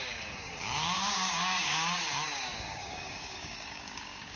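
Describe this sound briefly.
Petrol chainsaw revving up and down in several surges as it cuts into branches.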